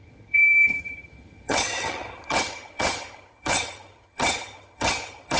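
A shot timer's start beep, then nine quick 9mm shots from a Taurus G3 Toro Tactical pistol fitted with a Zev compensator, roughly two shots a second. Each shot is followed by the ring of a steel dueling-tree plate being hit.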